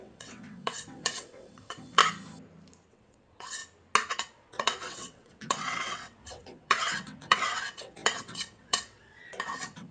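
A steel spoon scraping and clinking against a plastic plate and a blender jar in irregular strokes, as fried onion, garlic and green chillies are pushed into the jar.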